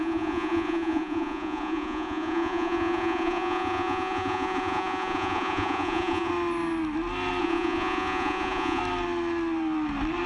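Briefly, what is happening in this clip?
A 2005 Yamaha R6's 600 cc inline-four engine at high revs on a race track, with wind rush over the bike.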